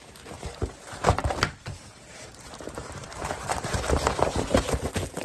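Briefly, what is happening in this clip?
Plastic packaging and a rolled diamond painting canvas rustling and crinkling as they are handled and unrolled.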